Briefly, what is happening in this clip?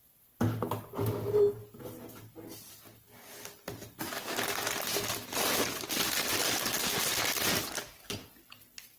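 Plastic packaging bags crinkling and rustling as items are pulled from a foam-lined box.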